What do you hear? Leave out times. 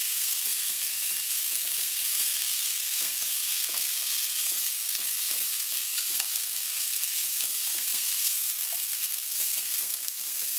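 Thinly sliced pork and onions sizzling in a hot nonstick frying pan.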